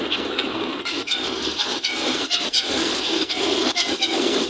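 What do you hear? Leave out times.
Tractor-driven wheat thresher running at work, a steady mechanical rumble with a constant rattle of quick clicks, its drive coming from the 50 HP diesel tractor's engine.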